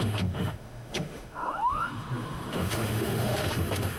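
Videocassette recorder mechanism engaging play: scattered mechanical clicks, then a small motor whining up in pitch about halfway through and settling into a steady hum with more clicks near the end.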